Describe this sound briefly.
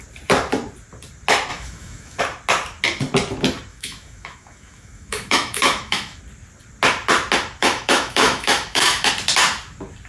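Toddlers tapping and knocking on plastic booster-seat trays with their sippy cups and hands, in bunches of quick sharp taps.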